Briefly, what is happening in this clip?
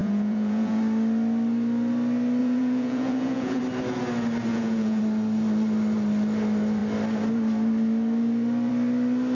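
VW Golf III GTI 16V race car's two-litre four-cylinder engine running hard at racing speed, heard from inside the cabin. Its note climbs slowly and falls back several times.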